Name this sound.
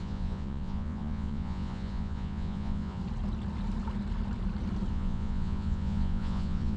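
boat engine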